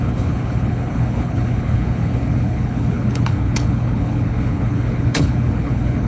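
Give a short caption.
Steady background hum with a few sharp clicks and knocks.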